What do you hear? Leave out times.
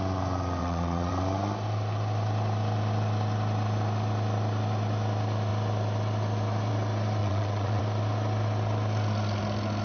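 Rayco RG45X stump grinder's 44 hp Kubota diesel engine running steadily while its cutter wheel grinds into a stump.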